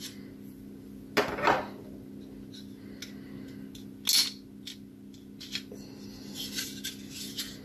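Plastic clicks and snaps as an LED strip circuit board is worked out of a third brake light's clear plastic housing: a pair of clicks about one and a half seconds in, a louder snap about four and a half seconds in, then light scraping and a soft knock near the end.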